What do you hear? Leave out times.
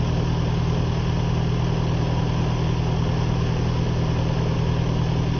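Thermo King trailer refrigeration unit's diesel engine running steadily, a constant low hum.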